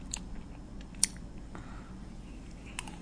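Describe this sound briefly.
Close-up mouth sounds of a person chewing a mouthful of cream cake taken from a spoon, with scattered sharp little wet clicks.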